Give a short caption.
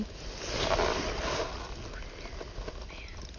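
Water swishing and light splashing around a landing net held in lake water as a smallmouth bass is released.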